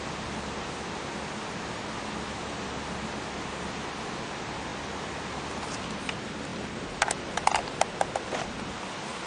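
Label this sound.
outdoor ambience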